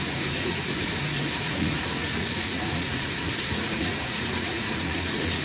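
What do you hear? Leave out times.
Water running steadily from a tap, an even rushing that does not change.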